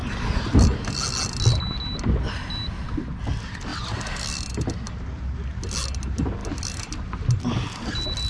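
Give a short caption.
Spinning reel working against a hooked fish: short high whirs of line pulling off the drag several times, with the reel being cranked between them, over irregular dull thumps.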